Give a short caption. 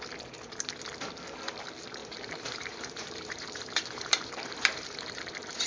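A large pot of thick onion base gravy simmering on the stove, bubbling with scattered small pops over a steady rushing hiss.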